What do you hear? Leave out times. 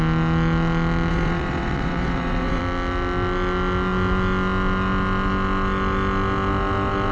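Porsche 944's four-cylinder engine pulling under hard acceleration, its pitch climbing slowly.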